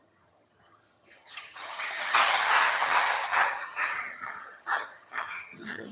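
A congregation applauding. The clapping starts about a second in, is loudest around two and a half seconds in, then thins to scattered claps.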